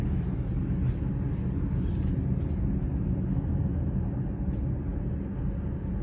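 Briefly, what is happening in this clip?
A Tatra tram running, heard from inside the passenger saloon: a steady low rumble with a few sharp clicks now and then.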